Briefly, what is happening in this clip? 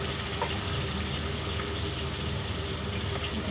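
Pieces of hilsa fish shallow-frying in hot oil, giving a steady sizzle.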